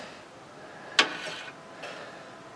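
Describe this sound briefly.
Scattered sharp metallic clicks and taps, four in all, of a screwdriver and screws working inside a PC case as the motherboard is screwed down to its standoffs.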